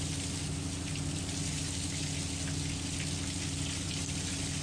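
Water gushing steadily from a 2 hp submersible pump's outlet pipe and splashing onto dry palm fronds and the ground, a strong flow showing the pump delivering good pressure. A steady low hum runs underneath.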